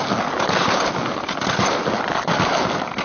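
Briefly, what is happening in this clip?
Skis and poles crunching and scraping on snow during ski touring, in an irregular run of steps and pole plants.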